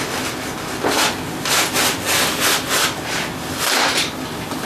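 Styrofoam packing being cut with a blade in short sawing strokes, about three scratchy rasps a second, with one louder stroke near the end.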